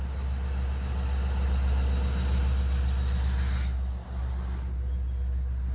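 Diesel-hauled Long Island Rail Road commuter train pulling into a station and passing close by, with the locomotive's diesel engine giving a steady deep drone. A high hiss and whine cuts off suddenly about four seconds in as the locomotive passes, leaving the rumble of bilevel coaches rolling by.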